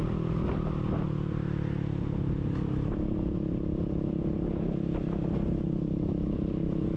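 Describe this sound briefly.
Motorcycle engine running while riding, with wind rumble on the microphone.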